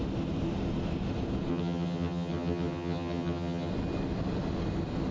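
Steady in-flight cockpit noise of an Il-86 airliner: rushing airflow and engine noise with a low hum underneath.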